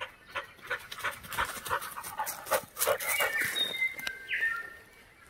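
Pig-hunting dog panting close by in a string of quick breaths, with a few short whistled bird notes about three and a half seconds in.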